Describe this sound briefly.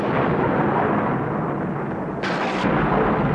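Thunder rumbling loudly.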